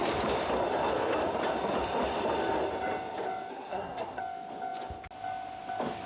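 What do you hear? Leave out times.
Level-crossing warning bell ringing in quick, even repeats while a narrow-gauge Asunarou Railway electric train runs past over the rails.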